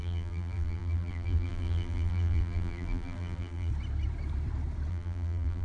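A bird calling a rapid series of short, high chirps, several a second, which stop about four seconds in, over a steady low rumble.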